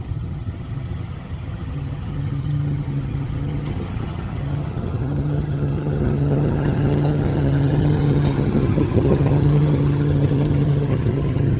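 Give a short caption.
Toyota LandCruiser 75-series diesel engine pulling under load on a rough off-road climb, a steady low drone that grows gradually louder.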